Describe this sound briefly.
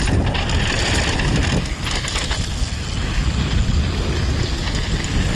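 Wind buffeting the microphone of a bike-mounted or helmet camera on a downhill mountain bike descent, over the tyres crunching on dirt and gravel and the bike rattling over rough ground.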